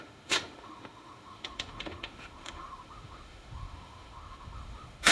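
Sharp knocks and clicks, one about half a second in and the loudest near the end, with a few lighter ticks between, over a faint warbling high tone that keeps repeating.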